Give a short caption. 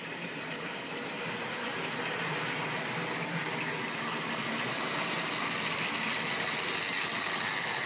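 A model railway train running round the track.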